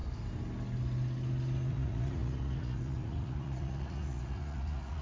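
Steady low engine drone of road traffic heard from inside a car's cabin. It swells in about half a second in and eases off near the end.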